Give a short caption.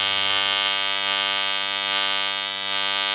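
AC TIG welding arc on aluminium sheet from an EWM welder: a steady, loud electric buzz with many even overtones, held without a break while the bead is laid.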